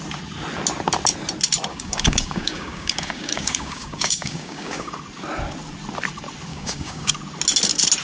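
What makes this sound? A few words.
carabiner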